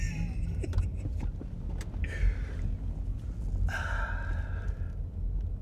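Low, steady rumble of a running car engine heard from inside the cabin, with short breathy sounds over it: a man laughing right at the start, then another breathy burst about two seconds in and a longer one about three and a half seconds in.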